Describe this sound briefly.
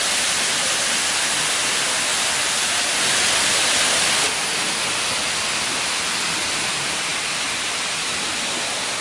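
Steady rushing hiss of falling water.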